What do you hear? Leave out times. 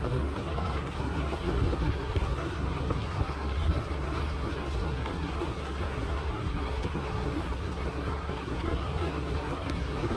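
Water splashing and lapping along the hull of a small electric boat cruising slowly.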